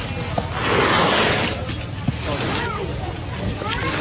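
Boxes of fish in foam and cardboard cartons being set down and shifted on concrete, with a noisy swell of handling sound lasting about a second and a couple of sharp knocks, over a low steady hum and background voices.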